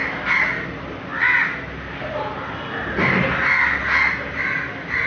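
Crows cawing repeatedly, short harsh calls every half second to a second. A brief scrape about three seconds in, from a spoon stirring a steel pot.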